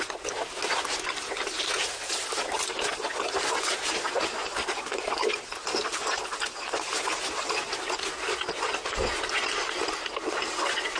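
Close-miked chewing of rare steak by several people: a dense, steady run of small clicks and smacks from mouths and teeth.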